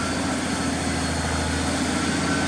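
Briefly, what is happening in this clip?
Class 153 diesel railcar idling.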